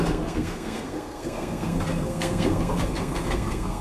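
2000 Thyssen passenger elevator: a loud clunk, then a steady rumbling and rattling from the car and its sliding doors as the doors open, with a second clunk near the end.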